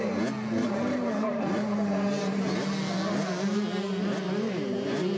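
Several small two-stroke minicross bike engines running at once, their revs rising and falling over a steady drone.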